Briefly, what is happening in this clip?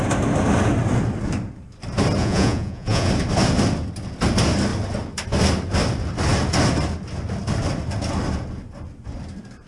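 Metal hand truck rattling loudly as it is wheeled over rough, cracked asphalt.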